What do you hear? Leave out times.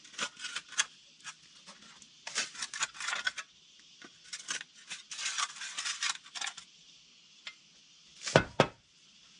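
Irregular knocks and clatters of hard objects being handled and set down, in quick clusters.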